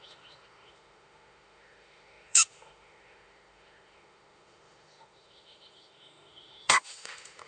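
Sharp cracks of air rifle shots: one about two seconds in, a louder one about six and a half seconds in, and a quick run of four or five cracks and clicks near the end. Small birds chirp in between.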